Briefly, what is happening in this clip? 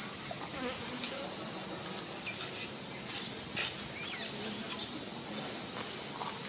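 A steady, high-pitched insect chorus that holds unbroken throughout.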